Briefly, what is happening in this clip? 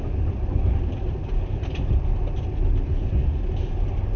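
Passenger train running along the line, heard from inside the carriage: a steady low rumble of wheels on rails with occasional faint clicks.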